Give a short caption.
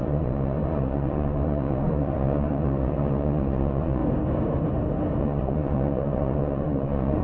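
Onboard running sound of a JR 681 series electric train car, KuMoHa 681-507, with Toshiba GTO-VVVF traction equipment: a steady rumble of wheels on rails while it runs between stations. Faint thin tones sit above the rumble.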